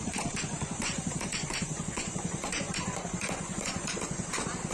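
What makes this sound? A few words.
hammer and chisel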